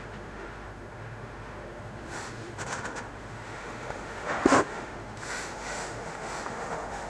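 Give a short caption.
Snowboard sliding and scraping over packed snow on the move.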